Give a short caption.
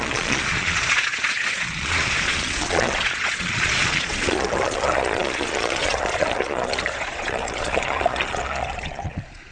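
Sea water rushing and gurgling around a camera held below the surface, muffled.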